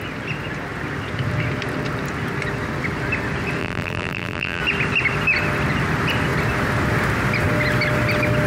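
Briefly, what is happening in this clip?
A flock of waterbirds calling, with many short overlapping calls repeated throughout.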